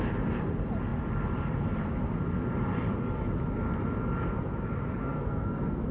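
Airbus A320-232's twin IAE V2527 turbofan engines at climb power just after takeoff: a steady deep rumble with a thin, even whine above it, slowly fading as the jet climbs away.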